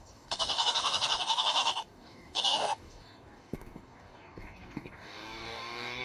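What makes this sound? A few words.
sheep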